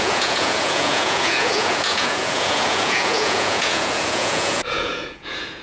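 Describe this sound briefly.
Air rowing machines worked at full effort: the fan flywheel whooshing steadily with each stroke, with clicks and clinks from the handle, chain and seat.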